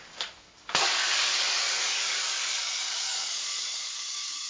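Mammut Ride R.A.S. avalanche airbag deploying: compressed gas from its canister rushes out through the Venturi valve to fill the bag. The loud hiss starts suddenly about a second in and slowly eases as the bag fills.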